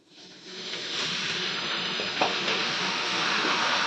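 Washed rice poured into hot ghee in a steel kadai, sizzling. The sizzle swells up over the first second, then holds steady with a few light clicks.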